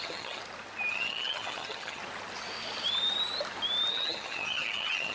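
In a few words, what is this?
magpie-robin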